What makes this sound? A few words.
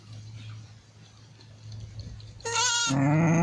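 sheep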